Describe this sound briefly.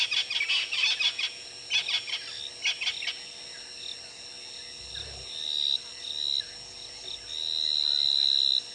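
A wild animal calls repeatedly in the bush.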